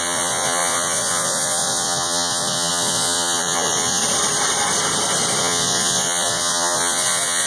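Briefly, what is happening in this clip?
Plasma torch of a PROFAB Plasma Pro IV CNC plasma table cutting sheet metal, giving a steady, unbroken hiss of the plasma arc and its compressed air.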